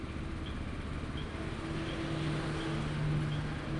Outside the convenience store, Traffic sound, discharge
Binaural recordings, Sony PCM D100+ Soundman OKM II